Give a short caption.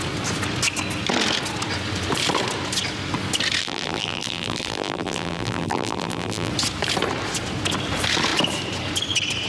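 Tennis rally on a hard court.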